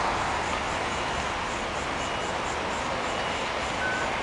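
Steady outdoor rumble of distant traffic, with a faint short beep about once a second from a vehicle's reversing alarm; the beep drops lower in pitch near the end.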